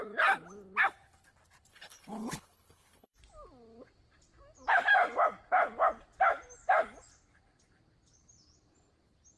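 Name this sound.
dog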